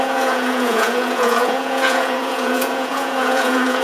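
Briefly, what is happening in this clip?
Sharp EJCP10BJR slow juicer running, its motor giving a steady hum that wavers slightly as the auger crushes carrots, with scattered sharp crackling clicks from the pieces being ground.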